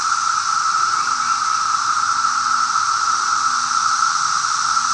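A dense chorus of 17-year periodical cicadas: a steady, unbroken drone that neither rises nor falls.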